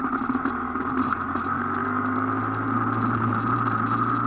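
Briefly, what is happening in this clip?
Aprilia AF1 two-stroke single-cylinder motorcycle engine running under way at low revs.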